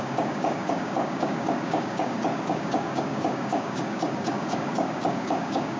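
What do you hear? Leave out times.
Misono chef's knife slicing a cucumber into thin strips on a plastic cutting board.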